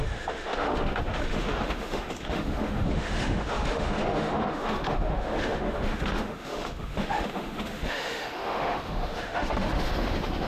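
Scott Ransom full-suspension mountain bike riding fast down rough, rocky dirt trails: tyres rolling over dirt and loose rock, with a constant clatter of knocks and rattles from the bike over the bumps.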